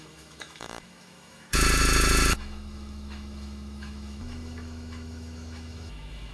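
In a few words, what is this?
bell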